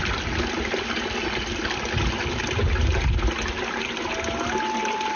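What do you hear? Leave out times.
A small rocky brook trickling steadily.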